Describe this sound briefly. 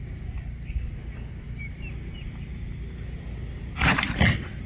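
Shotgun shots fired by the gunners in a retriever field trial as birds are thrown for the dog to mark.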